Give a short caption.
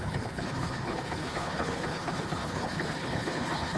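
Komatsu D155AX crawler bulldozer's diesel engine running steadily, with a dense clatter from its steel tracks as it pushes a pile of earth with its blade.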